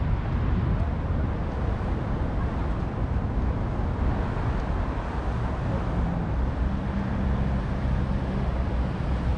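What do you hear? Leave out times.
Steady road traffic, with cars passing in a continuous low rumble of engines and tyres.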